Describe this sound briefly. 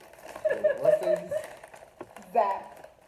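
A woman laughing along with brief indistinct talk, with light crinkling of a snack bag between.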